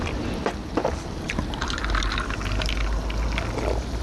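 Pork belly sizzling and crackling on a large cast-iron cauldron-lid griddle, with scattered small pops. There is one sharp click about two-thirds of a second in, and a low steady hum underneath.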